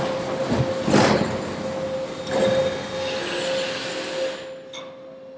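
Seismic shake table shaking a suspended ceiling grid and panels: loud rattling and clattering over a steady tone, surging twice, then stopping about four and a half seconds in and leaving a low hum. This is the test run at the 1.75 g minimum acceptance level.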